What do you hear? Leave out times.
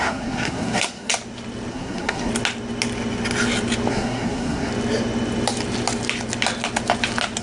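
A metal utensil clicking, tapping and scraping against a stainless steel pot as mashed potatoes are worked with milk, in irregular strokes with a few louder knocks, over a steady low hum.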